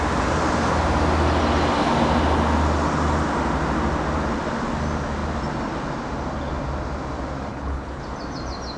Manlleu, Barcelona, España - Passeig de Sant Joan
Passeig de Sant Joan
Barcelona, Spain, 23 May 2012